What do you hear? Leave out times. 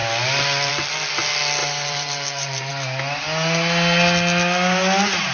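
Chainsaw cutting into a log.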